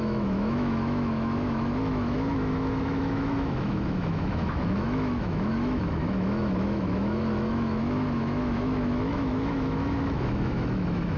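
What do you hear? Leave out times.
Dirt late model race cars' V8 engines running as a pack.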